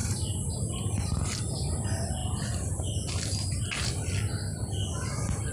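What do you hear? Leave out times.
Birds chirping and calling, many short chirps throughout, over a steady high hiss.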